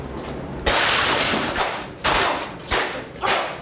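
A sledgehammer smashing objects: a loud crash with clattering debris about a second in, then three more hard blows in quick succession.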